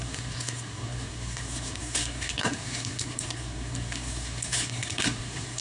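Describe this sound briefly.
Trading-card packaging being handled and opened.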